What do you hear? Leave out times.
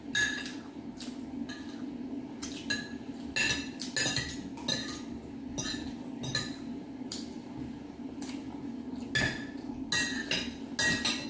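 Metal forks and spoons clinking and tapping irregularly against ceramic plates while people eat, a few clinks louder than the rest, over a steady low hum.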